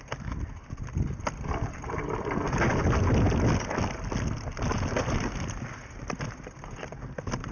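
Mountain bike descending a rocky dirt trail: the bike rattles and clatters over rocks and the tyres crunch on dirt and gravel, with heavy wind rumble on the microphone, loudest about two and a half to three and a half seconds in.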